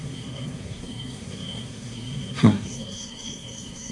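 Crickets chirping in even trains of short, high chirps, with a second, higher-pitched cricket chirping faster from about two and a half seconds in. One brief sound with a falling pitch about two and a half seconds in.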